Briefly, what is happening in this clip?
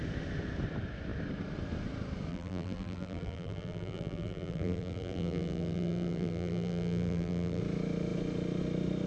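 KTM Duke 390's single-cylinder engine running under way.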